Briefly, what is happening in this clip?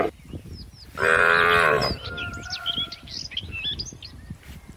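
Zebu cattle mooing.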